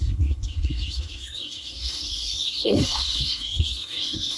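Birds chirping in the background over a low rumbling noise, with one short falling sound about three seconds in.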